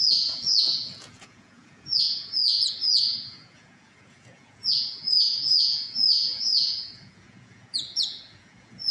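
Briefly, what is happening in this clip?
A domestic chicken chick peeping loudly in runs of four to eight high calls, each peep falling slightly in pitch.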